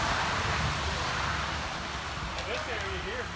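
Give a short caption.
Voices of people working outdoors, talking and calling out at a distance, heard over a steady rushing outdoor noise with a low rumble that slowly fades.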